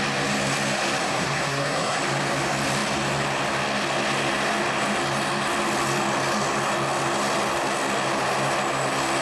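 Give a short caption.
Twin-engine turboprop airliners taxiing, their engines and propellers giving a steady drone with a hum of several even engine tones.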